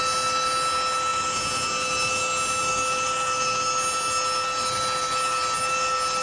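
FLEX rotary polisher running at a steady speed with an even, high whine. Its foam pad is buffing cutting compound on a plastic headlight lens to take out sanding scratches.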